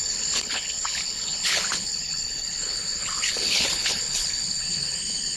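Steady high-pitched insect chorus in the plantation undergrowth, with a few short crackling rustles about a half, one and a half and three and a half seconds in.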